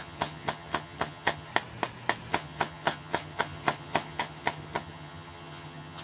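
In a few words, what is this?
plastic tapping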